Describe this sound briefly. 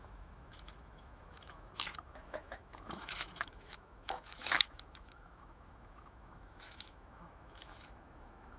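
Scattered, irregular crunches and clicks over a faint low background.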